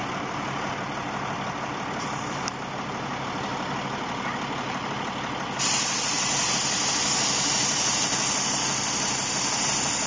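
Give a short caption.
Garbage truck's diesel engine idling steadily.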